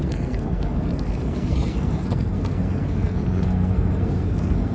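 Steady low drone of a boat engine running, with wind noise on the microphone.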